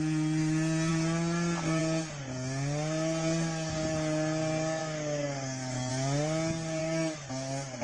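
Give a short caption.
Dirt bike engine revving hard under load on a steep, muddy uphill climb, its pitch swinging up and down with the throttle.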